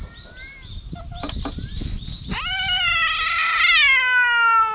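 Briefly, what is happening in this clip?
Two stray cats yowling at each other in a fight.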